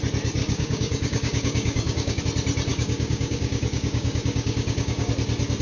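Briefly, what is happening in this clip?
Engine of a river ferry boat running steadily, with a fast, even chugging beat.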